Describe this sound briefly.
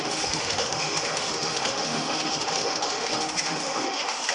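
Hot oil sizzling and crackling in a nonstick frying pan.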